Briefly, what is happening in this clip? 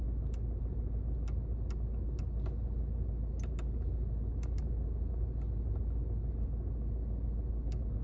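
Steady low hum inside the cabin of an Audi Q3. About fifteen sharp, irregular clicks sound over it from the MMI control knob and buttons as the infotainment menus are stepped through.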